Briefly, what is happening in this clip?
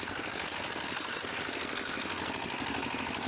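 Small stationary engine running steadily with a fast, even knock, driving the belts and pulleys of a soil-test boring rig.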